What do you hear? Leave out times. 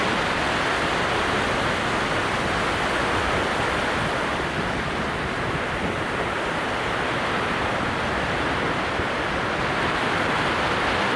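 Gentle sea surf: small waves breaking some way offshore across wide sand flats at very low tide.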